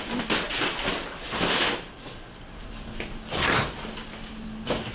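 Kitchen handling sounds: a paper grocery bag rustling and items being set down, with a few knocks of cabinet and refrigerator doors. The loudest, about three seconds in, is the refrigerator door being opened.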